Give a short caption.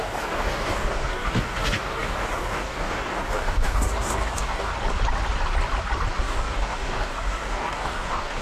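River water flowing and gurgling: a steady rushing noise with a low rumble and scattered small clicks and knocks.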